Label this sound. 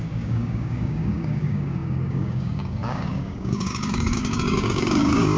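dirt bike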